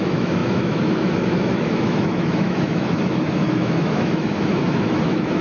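Riello RS190 gas burner firing: the steady roar of its combustion fan and flame, with a faint steady hum running through it.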